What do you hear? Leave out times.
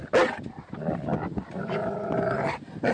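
Black Labrador retriever growling and grumbling in protest, a tantrum at being made to leave the water.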